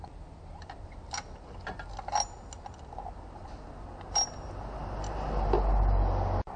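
A few sharp metallic clicks and clinks as hands work parts and fittings on top of a diesel engine. They are followed by a rising rustling rumble that cuts off suddenly near the end.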